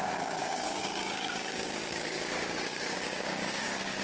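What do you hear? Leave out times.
Several go-kart engines buzzing around the track, their pitch rising and falling as the karts speed up and slow down.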